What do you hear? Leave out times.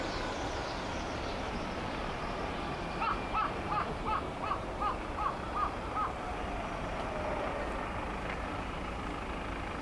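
Bell 427 twin-turboshaft helicopter winding down after engine shutdown, its whine falling slowly in pitch.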